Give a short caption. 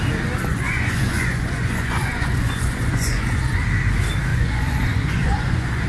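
Birds calling outdoors in short, scattered calls, over a steady low rumble.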